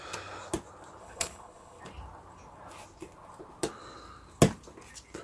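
Small cutting pliers clicking and tapping against a Westclox Baby Ben alarm clock movement's brass plate as their jaws are worked under a stuck pressed-on brass part. There are a handful of sharp clicks, irregularly spaced, the loudest near the end.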